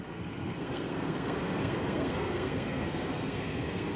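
Diesel locomotive of a passenger train running past close by, with the rumble and clatter of its wheels on the rails. The noise builds over the first second or two, then holds steady.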